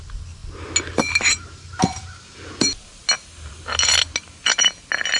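Loose metal nuts clinking against each other as they are handled for bolting on the sawmill's feet: about a dozen sharp, irregular clinks, each with a brief high ring.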